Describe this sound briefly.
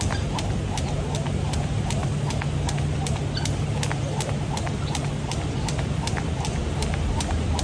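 Rope skipping on brick paving.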